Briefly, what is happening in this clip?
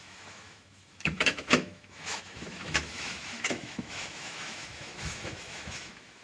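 A door being handled.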